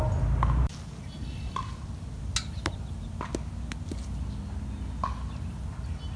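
Low wind rumble on the microphone, heaviest in the first second, then faint ambience with a few scattered light ticks and taps.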